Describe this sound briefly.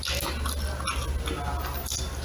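Close-miked chewing and mouth noises of a person eating fried chicken and rice by hand.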